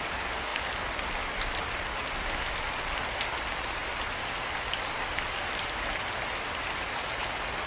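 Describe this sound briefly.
Steady rain falling, an even hiss with scattered drop ticks.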